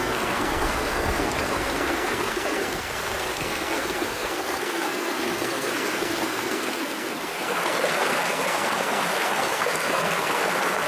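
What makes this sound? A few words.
stream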